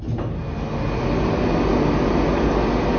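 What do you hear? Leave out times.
Namma Metro train heard from inside a carriage, starting to move off.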